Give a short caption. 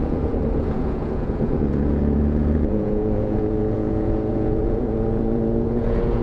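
Motorcycle engine running at a steady road speed under wind rush on a helmet-mounted microphone, with heavy traffic alongside.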